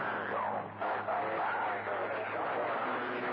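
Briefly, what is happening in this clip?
Garbled voices received over CB radio on channel 28 skip, thin and cut off in the highs, buried in constant static. Steady low hum tones run underneath.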